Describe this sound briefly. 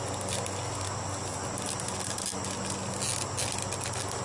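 Foil (Mylar) balloon crinkling in short, irregular crackles as a copper tube is pushed into its neck.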